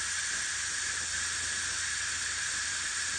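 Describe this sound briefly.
Instant Pot pressure cooker's steam release valve opened to venting, letting out a loud, steady hiss of steam with a steady high tone running under it: a quick release of the built-up pressure. The hiss starts abruptly and holds level throughout.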